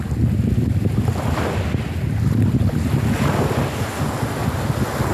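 Small sea waves breaking and washing onto a pebble beach, a wash swelling about every two seconds, over a constant low rumble of wind on the microphone.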